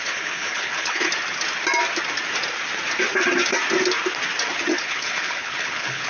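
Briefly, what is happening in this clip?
Steady rain falling, an even hiss.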